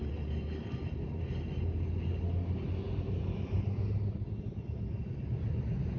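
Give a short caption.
1934 English Electric boat tram running along street rails at speed, a steady heavy rumble of wheels and running gear.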